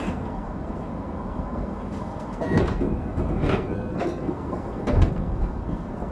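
Stationary 205-series electric train cab: a steady hum of onboard equipment with a faint high tone, broken by a few knocks and clunks about three, four and five seconds in, the last the loudest.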